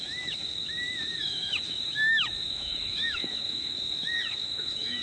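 Coyotes yipping and howling: a string of short, overlapping cries that each rise and then drop off sharply, the loudest about two seconds in. A steady high-pitched insect trill runs underneath.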